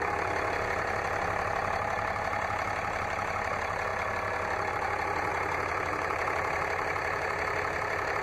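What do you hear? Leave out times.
Cummins 6.7-litre inline-six turbo diesel idling steadily, with a fast, even diesel clatter, heard up close with the hood open.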